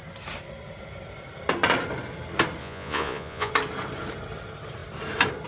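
Dishes clattering on a wire oven shelf as a ceramic dish holding a foil tray and a metal bowl are set in place and shifted: about six sharp knocks spread over a few seconds, the loudest about one and a half seconds in, over a steady low rumble.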